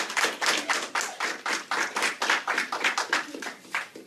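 Hands clapping rapidly, about five claps a second, growing fainter and stopping shortly before the end.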